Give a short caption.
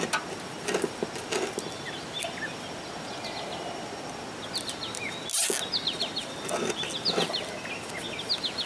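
Scattered clicks, knocks and rattles of hands working a steel winch cable, a swivel hook and plastic zip ties on a wooden bench.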